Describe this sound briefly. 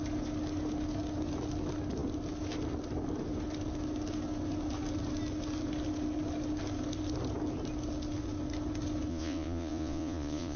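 Fishing boat's engine running steadily: a loud, unchanging drone with one strong, even hum over a low rumble.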